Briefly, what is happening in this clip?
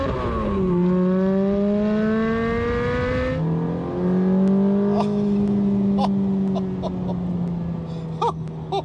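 Ferrari F430's 4.3-litre flat-plane V8, heard from inside the cabin, pulling up through the revs.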